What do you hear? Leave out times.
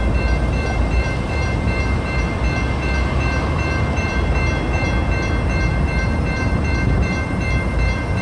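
Union Pacific freight train's diesel locomotives approaching with a low rumble while the level-crossing warning bell rings steadily.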